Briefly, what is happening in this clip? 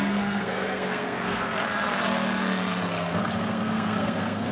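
Engines of a pack of racing pickup trucks running hard around an oval track, several engines heard at once with their pitches rising and falling as they pass and go through the turn.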